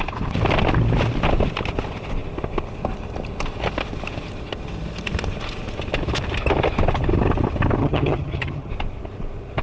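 Hands turning raw chicken drumsticks in a bowl of beaten egg and setting them into seasoned flour in a glass baking dish: wet squelching with irregular small knocks and scrapes against the bowl and dish, louder about half a second in and again around six and a half seconds in.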